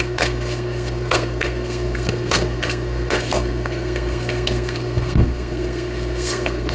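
Large tarot deck being shuffled by hand: irregular card clicks and slaps, with one louder low thump about five seconds in, over a steady low hum.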